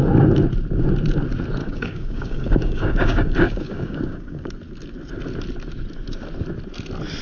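Gear being handled on a paddleboard: a vinyl dry bag and a bucket rustling and shifting, with scattered knocks and clicks, the sharpest about two and a half seconds in, over a low rumble of wind on the microphone.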